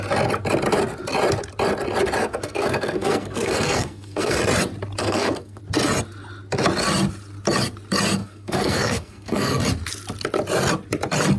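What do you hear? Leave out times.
A metal spoon scraping thick frost off the inside walls of a freezer.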